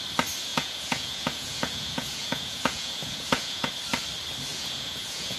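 Steady high chorus of night insects, with a run of about eleven sharp knocks, roughly three a second, stopping a little after three and a half seconds in.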